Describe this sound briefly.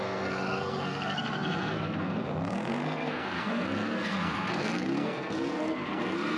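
Cars spinning donuts, engines revving hard with tires screeching.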